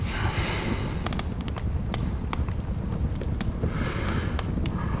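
Campfire crackling: irregular sharp pops and snaps over a steady low outdoor night ambience, with faint insects chirring.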